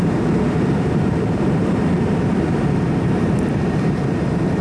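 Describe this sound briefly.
Steady cabin noise inside an MD-88 airliner on approach: an even, low rumble of airflow and its rear-mounted Pratt & Whitney JT8D engines, with a faint thin whine above it.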